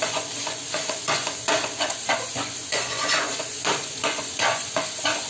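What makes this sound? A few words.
spatula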